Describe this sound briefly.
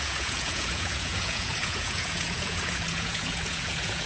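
Small stacked-stone garden pond waterfall running steadily into a backyard koi pond, a continuous trickling splash of falling water.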